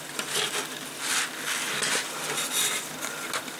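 Plastic parts of a U 96 submarine model kit handled on a workbench: soft rustling and a few light clicks as cables and their connectors are pushed into the plastic hull section, the sharpest click about two seconds in.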